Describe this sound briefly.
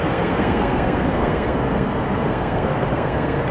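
Airbus A320-214's two CFM56-5B turbofan engines at takeoff thrust.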